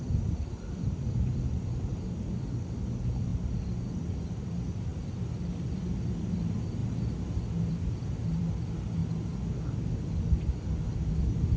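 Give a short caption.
Distant Airbus A400M Atlas's four turboprop engines droning overhead on approach: a steady low hum with an unchanging pitch.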